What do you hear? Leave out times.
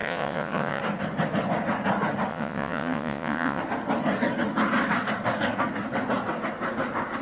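War Department 2-10-0 and LMS Black 5 4-6-0 steam locomotives double-heading a train up a 1 in 49 gradient, their exhausts beating in a steady rapid chuffing as they work hard on the climb.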